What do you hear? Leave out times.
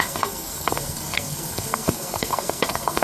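Ground spices being mixed with water into a paste in a small clear bowl.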